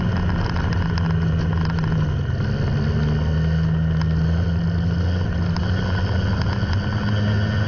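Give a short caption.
Go-kart engine heard on board, running continuously under load.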